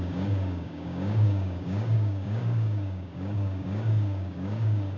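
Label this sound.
car engine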